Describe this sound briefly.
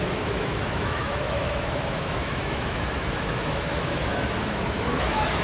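A steady rushing noise, like running water.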